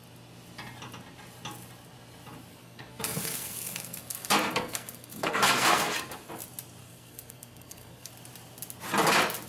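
Cognac in a hot sauté pan over a gas burner starts sizzling about three seconds in and catches fire in a flambé, the alcohol burning off, with three loud surges of sizzle as the pan is worked over the flame. Light clinks of the pan on the metal stove grate.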